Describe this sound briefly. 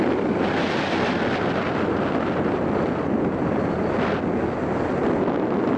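Steady wind rush on the microphone of a motorcycle riding at road speed, with a low engine hum underneath.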